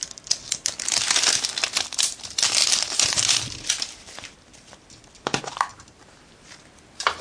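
Printed plastic wrapper being peeled and torn off a plastic surprise egg: a run of crinkling and tearing. This is followed by a few sharp clicks as the bare plastic egg's two halves are pulled apart.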